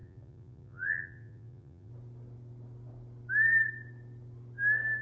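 Four whistles. Two short rising ones about a second apart, then, after a pause, two longer ones that rise and then hold a steady pitch.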